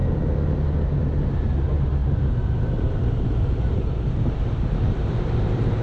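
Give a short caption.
Motorcycle engine running at road speed on a mountain climb, with a heavy low rumble and a pitch that rises and falls with the throttle.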